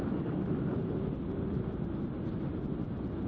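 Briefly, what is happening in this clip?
Steady low rumble of surf breaking along the beach, with wind on the microphone.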